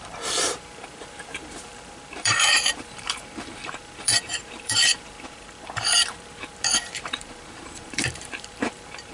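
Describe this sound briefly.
Metal spoon scraping and clinking against a ceramic plate as crumbled hamburg steak is scooped and broken up: irregular taps and scrapes, a few louder clinks.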